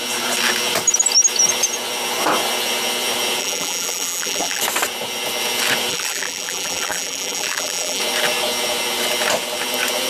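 Hand work on a metal electrical meter base: a run of sharp clicks and knocks, with a quick cluster about a second in and the loudest knock about two and a half seconds in, over a steady hum.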